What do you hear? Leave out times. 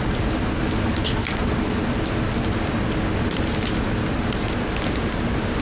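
Trading cards being handled and sorted by hand.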